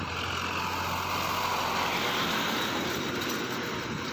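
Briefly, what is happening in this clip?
Heavy tractor truck's diesel engine droning as it slowly hauls a long multi-axle trailer past.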